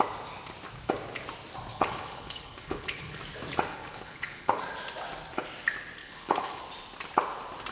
Differdange, Luxembourg - Rhythmic rain
Rhythmic rain in an underground mine, which access is very difficult.